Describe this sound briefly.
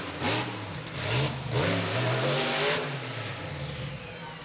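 Monster truck engine revved hard again and again, its pitch climbing and falling repeatedly.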